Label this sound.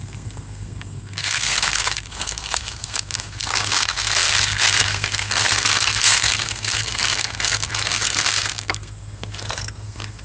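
paper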